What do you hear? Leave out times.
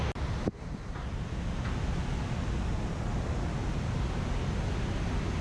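Iguazu Falls waterfall: a loud, steady roar of falling water, heaviest in the low rumble.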